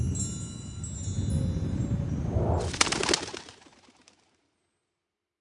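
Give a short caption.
Sound-designed logo intro: a low rumble swells up under high, twinkling chime tones.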